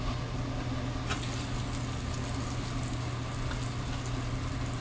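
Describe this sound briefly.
Steady low hum of a restaurant kitchen with food sizzling on a griddle, broken by a few sharp clicks of utensils.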